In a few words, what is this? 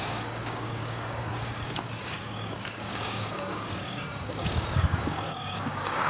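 insect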